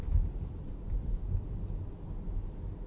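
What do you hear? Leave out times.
Uneven low rumble of tyre and road noise heard inside the cabin of a 2019 Tesla Model 3 electric car driving on a city street.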